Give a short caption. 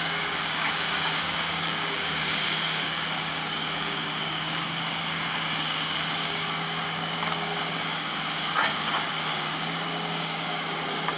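Diesel engines of a JCB JS205 crawler excavator and a Komatsu mini excavator running steadily as they dig.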